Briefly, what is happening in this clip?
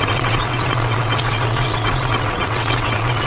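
A steady, unchanging low engine drone, like a tractor engine running at idle, with short high chirps now and then.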